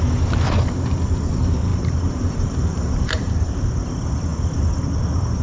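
Steady high-pitched chorus of crickets or katydids, with a soft swish about a second in and a single sharp click a little past three seconds, the loudest sound here.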